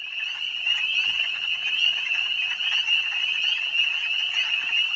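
Dense chorus of calling animals, a steady high-pitched trilling made of many overlapping voices.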